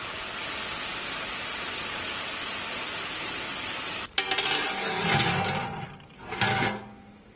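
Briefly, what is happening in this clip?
Mutton frying in hot ghee with onions and spices in a large aluminium pot, sizzling steadily.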